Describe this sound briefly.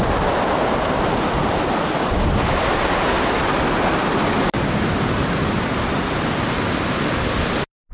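Fast brown floodwater rushing down a walled channel and river: a steady, dense rush of water.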